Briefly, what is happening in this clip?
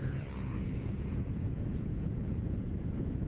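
Wind buffeting the microphone of a moving motorcycle: a steady low roar.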